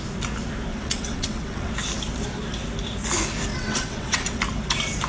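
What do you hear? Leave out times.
Close-up eating sounds of spicy sea snails: a run of small wet mouth clicks and smacks as the meat is chewed, at irregular intervals over a faint low hum.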